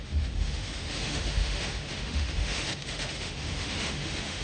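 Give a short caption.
Hurricane rain pouring steadily, while strong wind gusts buffet the microphone in repeated low rumbles.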